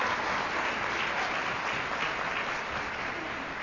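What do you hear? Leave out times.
Audience applauding.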